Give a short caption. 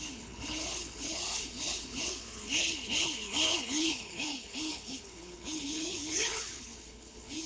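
Nitro engine of a Traxxas Slayer Pro RC truck running hard.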